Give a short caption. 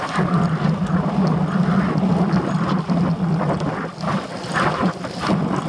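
Wind buffeting the microphone of a handlebar-mounted camera on a road bicycle in motion: a loud, uneven rumble that rises and falls with the gusts.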